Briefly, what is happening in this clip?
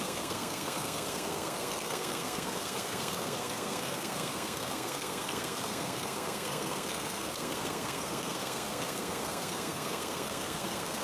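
A steady, even hiss with faint fine crackles, like light rain.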